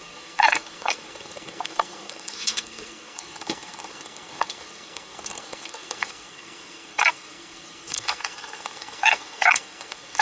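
Screwdriver driving the screws back into a Hitachi angle grinder's gear-head cover: scattered short squeaks and clicks of metal on metal, busiest near the end.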